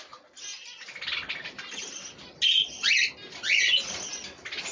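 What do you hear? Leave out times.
Budgerigars chirping and chattering while they feed.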